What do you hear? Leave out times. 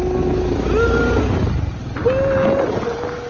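Motorcycle engine rumbling on the move.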